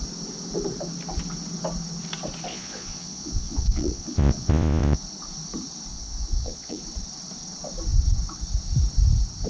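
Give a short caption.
Steady high-pitched chorus of autumn insects.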